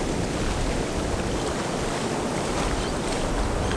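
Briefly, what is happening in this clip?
Ocean surf breaking and washing up the beach in a steady wash of noise, with wind rumbling on the microphone.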